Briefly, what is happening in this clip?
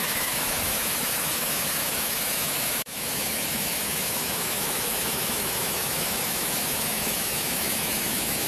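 Waterfall cascading over rock slabs.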